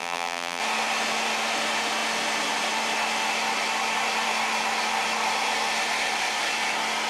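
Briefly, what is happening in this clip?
Handheld hair dryer running steadily, a constant rush of air with a low steady hum, blowing on wet brush-on paint to dry it.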